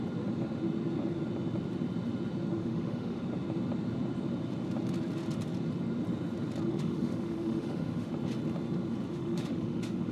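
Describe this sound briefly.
Steady in-flight cabin noise of a Boeing 777-200 with Rolls-Royce Trent 800 engines: a dense low rush of airflow and engine noise, with a few thin steady whining tones above it.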